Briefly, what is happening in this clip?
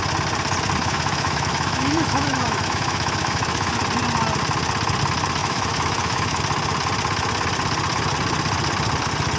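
Sonalika DI-50 tractor's diesel engine working under load as it hauls a loaded trolley through mud.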